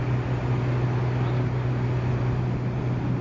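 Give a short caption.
An engine running steadily at constant speed, a loud, even drone that does not change.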